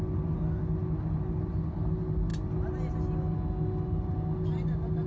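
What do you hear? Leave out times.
Cabin noise of a twin-jet airliner taxiing after landing: the jet engines running at idle as a steady low rumble with a constant hum, heard from inside the cabin.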